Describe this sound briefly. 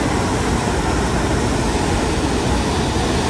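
Steady rush of Johnston Creek's fast whitewater churning through the narrow canyon.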